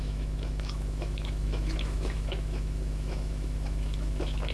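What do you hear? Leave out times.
People eating fried chicken and fries: soft chewing and many small, scattered crunches over a steady low hum.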